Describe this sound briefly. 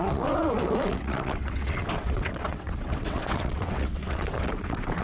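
Long zipper on a canvas portable-garage door being pulled open.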